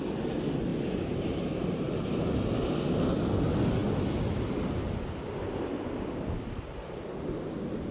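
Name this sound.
ocean waves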